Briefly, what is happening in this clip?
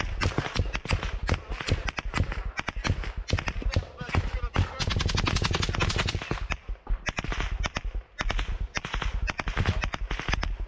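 Automatic gunfire at close range.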